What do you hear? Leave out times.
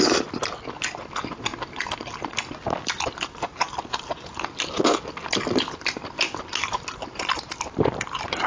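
A person biting and chewing saucy braised meat on the bone, close to a clip-on microphone: irregular wet smacking and chewing, with a few louder bites.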